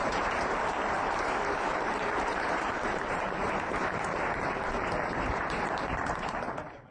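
Audience applauding steadily, many hands clapping at once; the applause fades away about six and a half seconds in.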